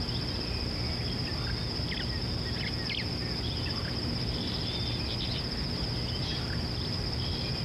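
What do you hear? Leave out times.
Steady, unbroken high-pitched drone of insects in the bush, with scattered short bird chirps and calls over it and a faint low hum underneath.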